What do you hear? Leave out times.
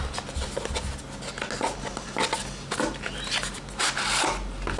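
Cardboard product boxes and paper packaging being handled: scattered knocks and taps as boxes are set down and opened, with paper rustling in between.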